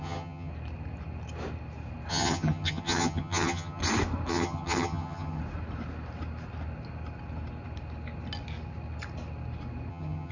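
A person slurping instant ramen noodles: a quick run of about six loud slurps, roughly two a second, about two seconds in.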